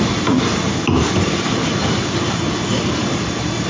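Wine being sniffed and sipped from glasses: three brief soft sounds in the first second or so, then quiet room tone.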